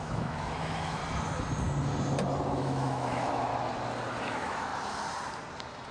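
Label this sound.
motorcycle engine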